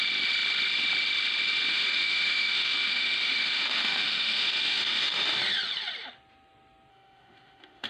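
Electric food processor running with a steady whine as its blade minces raw chicken meat. It is switched off about five seconds in and its pitch falls as it spins down. Two sharp clicks come near the end.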